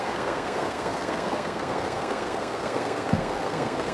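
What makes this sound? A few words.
rain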